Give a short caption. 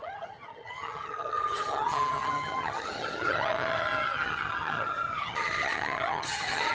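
A group of riders screaming and cheering together during the drops of a free-fall elevator ride: many overlapping long cries that rise and fall, coming in several waves.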